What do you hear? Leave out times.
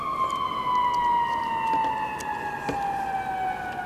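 An emergency vehicle's siren sounding one long, slow wail.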